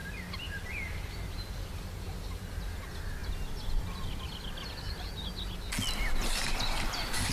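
Birds chirping faintly over a steady low rumble of wind. About five and a half seconds in, the sound switches abruptly to louder rustling noise with scattered clicks.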